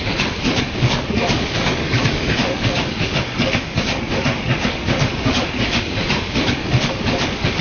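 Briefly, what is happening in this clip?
Union Pacific Big Boy articulated steam locomotive running at speed, its exhaust beating in a rapid, even rhythm.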